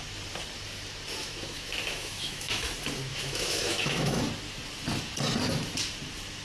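Handling noise as a plastic PTZ dome camera is moved and set down on a desk: scattered clicks and rustling, a dull thump about three and a half seconds in and a sharp knock, the loudest sound, about five seconds in.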